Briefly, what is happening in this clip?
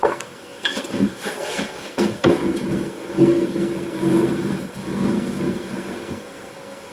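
Intermittent clicks, taps and light metal clinks from hands and small tools working on a mini milling machine during assembly.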